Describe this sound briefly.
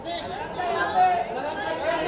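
Several people talking at once: overlapping, indistinct chatter of voices.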